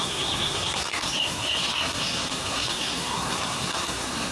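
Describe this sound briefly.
Small birds chirping.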